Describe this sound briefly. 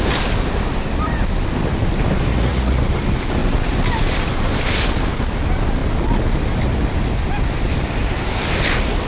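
Storm surf on the Azov Sea: breaking waves and foaming water washing in at the shoreline, with strong wind buffeting the microphone in a heavy low rumble.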